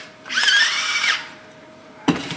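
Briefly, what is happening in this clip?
Battery-powered salt and pepper grinders running in short bursts.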